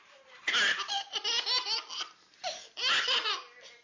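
Baby laughing hard in two bursts of rapid, high-pitched laughter, the first about a second in and the second near three seconds.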